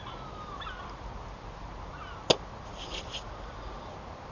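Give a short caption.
Wild birds calling with short chirping notes in the woods, against a steady outdoor background.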